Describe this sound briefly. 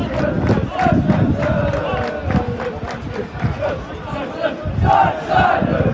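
Football crowd chanting on the terrace, many voices holding a sung chant over the general crowd noise at a match that has just kicked off.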